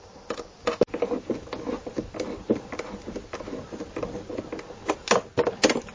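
Hands handling the plastic water-valve fittings and supply-line nut of an RV toilet: scattered light clicks, taps and rubbing, with a few sharper clicks about half a second in and again later on.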